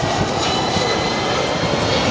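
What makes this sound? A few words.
jet aircraft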